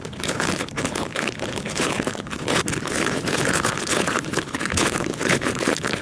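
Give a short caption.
A clear zip-lock plastic bag crinkling and rustling irregularly as hands squeeze and knead bannock dough inside it, working water into the flour mix.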